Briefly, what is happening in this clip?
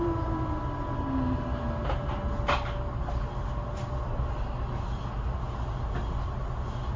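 Tobu 9000 series electric train heard from inside the car, slowing into a station.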